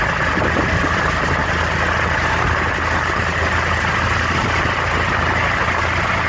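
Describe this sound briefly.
Small engine of a three-wheeled auto-rickshaw running steadily on the move, with road and wind noise.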